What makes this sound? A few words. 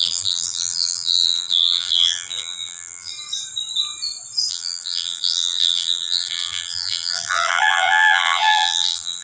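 songbird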